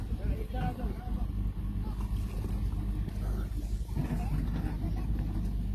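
A steady low motor hum, with faint voices talking over it now and then.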